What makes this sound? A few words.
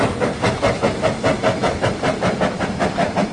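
steam locomotive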